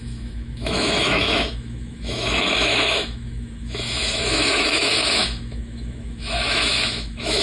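A person blowing their nose hard into a tissue: about five forceful blows of rushing air, each about a second long, the longest and loudest about halfway through. The nose is congested by allergies.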